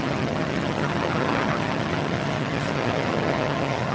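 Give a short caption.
Steady rain falling, an even hiss with a low steady hum underneath.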